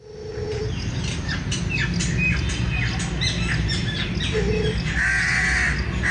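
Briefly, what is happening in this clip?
Outdoor birds chirping over a steady low rumble, starting after a moment of silence.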